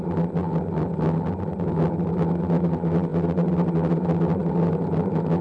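Octocopter's electric motors and propellers droning steadily, heard through the onboard camera's microphone, with wind buffeting the microphone in uneven gusts.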